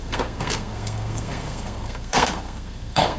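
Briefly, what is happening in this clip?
A cordless drill spinning out the bolts that hold a car's plastic belly pan, in two short runs of whining, with clicks and knocks of bolts and plastic between them.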